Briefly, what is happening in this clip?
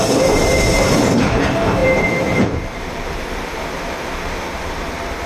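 Osaka Metro Tanimachi Line subway car with a Hitachi GTO inverter running.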